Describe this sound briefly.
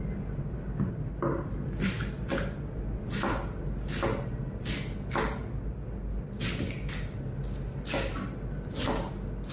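Kitchen knife chopping celery on a cutting board.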